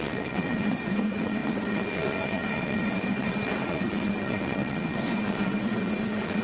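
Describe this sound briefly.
Freight train boxcars rolling past close by: a steady rumble and clatter of steel wheels on the rails.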